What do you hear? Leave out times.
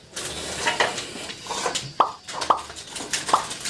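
Small cardboard smartwatch box being handled and opened.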